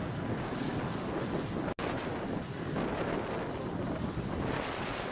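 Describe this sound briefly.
Helicopter turbine engines running steadily with a thin high whine, under the voices of a crowd.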